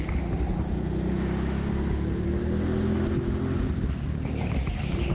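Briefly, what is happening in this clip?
Go-kart engine running hard through laps, its pitch rising and falling as the throttle opens and closes.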